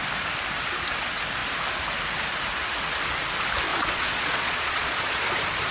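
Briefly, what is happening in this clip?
Steady rushing of a flowing stream, with a few faint splashes of someone wading through it.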